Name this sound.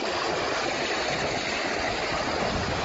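sea waves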